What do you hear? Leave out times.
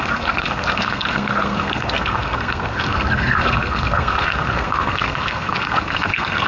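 Small wind-driven ripples lapping and splashing at the water's surface right by the microphone, a continuous crackle of many little water sounds.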